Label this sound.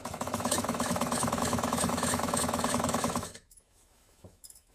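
sewing machine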